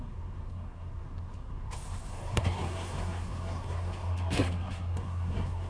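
A 1995 Hino Rainbow city bus's diesel engine idles with a steady low hum. About two seconds in a hiss starts, with a sharp click soon after and a brief clatter a couple of seconds later.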